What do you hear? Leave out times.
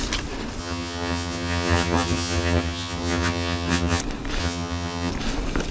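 Giant Trance 29 full-suspension mountain bike ridden fast on dirt singletrack: a steady low rumble of wind and tyres on the trail, broken by many short clicks and rattles from the bike.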